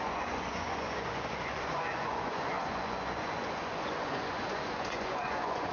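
Busy city street ambience: steady traffic noise with indistinct voices of passers-by mixed in.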